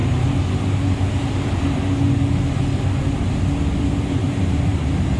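A steady low machine hum that holds the same level throughout.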